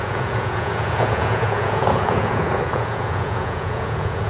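Steady low rumble of distant engines and traffic, with a few faint clanks about two seconds in.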